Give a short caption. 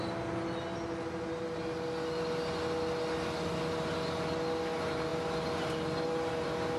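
Steady droning whine at a constant pitch from the recovery crane's power unit as it holds a tank car body suspended over its bogie.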